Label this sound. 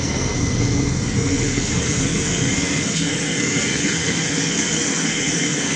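chamber air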